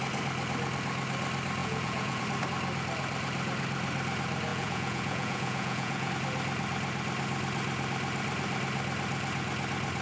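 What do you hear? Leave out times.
Turbo-diesel drag-racing pickup engine idling steadily.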